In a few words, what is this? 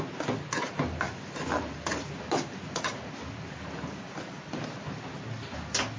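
stirring pot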